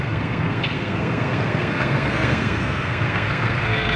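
Steady street traffic noise, mainly motorbike engines running close by, with a deeper rumble coming in near the end.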